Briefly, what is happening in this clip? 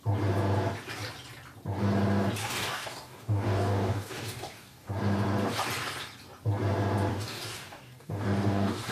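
Toshiba Star Crystal Drum 5 kg washing machine in its wash stage.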